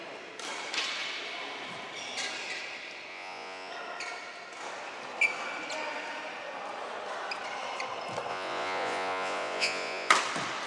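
Badminton rackets hitting a shuttlecock in a rally: sharp pops a second or more apart, echoing in a large sports hall, with the loudest hit near the end.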